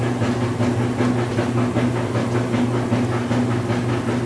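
Steady low hum from an appliance motor running in the room, with faint soft ticking and rustling from a crochet hook and yarn as a treble crochet stitch is worked.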